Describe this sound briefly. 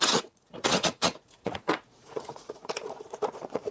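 Plastic intake duct and air box being worked loose and lifted out of the engine bay, with a run of short clicks, knocks and rattles.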